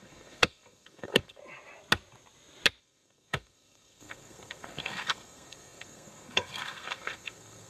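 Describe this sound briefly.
Short-handled folding entrenching tool chopping into clay soil.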